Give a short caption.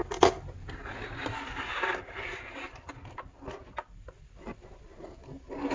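Plastic toy bus being handled.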